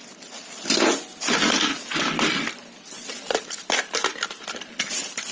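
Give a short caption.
Thin plastic bag crinkling and rustling as toy cars are put into it.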